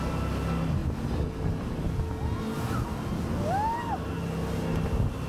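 Jet boat running at speed, its wake spraying and wind buffeting the microphone. A short high tone rises and falls about three and a half seconds in.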